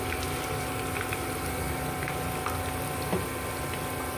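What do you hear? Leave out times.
Battered banana pieces deep-frying in a pan of hot oil: a steady bubbling sizzle with a few faint pops scattered through it.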